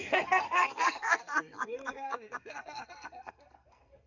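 Laughter: a run of quick, rhythmic pulses, loudest at the start and dying away over about three seconds.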